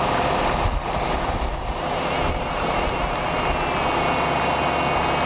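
Saab JAS 39 Gripen's single jet engine running steadily as the fighter rolls along the runway, a continuous rumble with a thin whine, dipping slightly about a second in.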